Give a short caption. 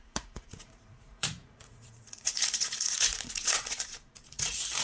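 A Topps Chrome Formula 1 card pack being torn open by hand, its wrapper crinkling. A few sharp clicks come first.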